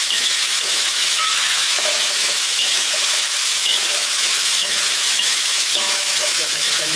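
Chili paste frying in hot oil in a steel wok with a steady sizzle, a metal spatula stirring and scraping through it. The oil has separated from the paste, the sign that the paste is cooked through.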